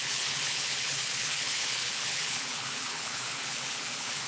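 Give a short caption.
Sliced beef, onions and green peppers sizzling on a hot flat-top griddle.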